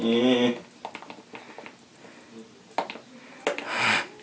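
A short murmured vocal sound from a person, then scattered light clicks and taps, and a brief breathy hiss about three and a half seconds in.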